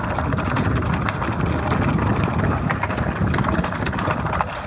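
Wind rushing over a head-worn camera's microphone while riding a mountain bike along a dirt singletrack, with the crunch and light clicking of the tyres and bike over the trail.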